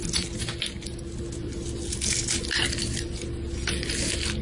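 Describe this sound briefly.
Bars of soap being cut and scraped with a knife blade.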